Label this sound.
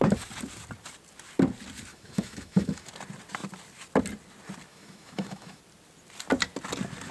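firewood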